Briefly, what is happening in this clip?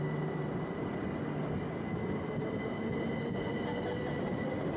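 Southern Class 377 Electrostar electric multiple unit accelerating away from the platform.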